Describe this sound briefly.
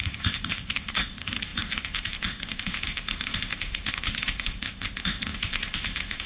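Steady fast typing on a Royal Kludge M75 gasket-mounted mechanical keyboard with RK's own linear switches: a dense, unbroken run of keystroke clicks.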